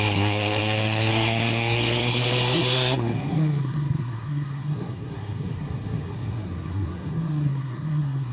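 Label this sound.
car engine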